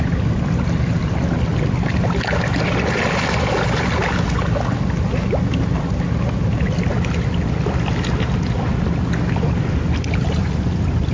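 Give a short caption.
Sea waves washing on the shore over a steady low hum.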